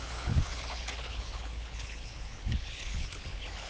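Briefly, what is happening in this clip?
Electric 1/10-scale RC touring cars racing, their motors whining up and down in pitch as they accelerate and brake, over a steady low rumble.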